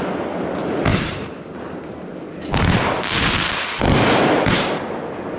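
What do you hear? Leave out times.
Backyard consumer fireworks going off: a string of sharp bangs and crackling pops, some in quick clusters.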